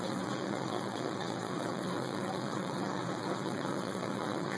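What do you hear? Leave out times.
Steady rush of circulating water in a saltwater aquarium, with a low, even pump hum underneath.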